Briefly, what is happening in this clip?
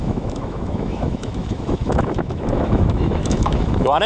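Wind buffeting the camera microphone, a steady low rumble.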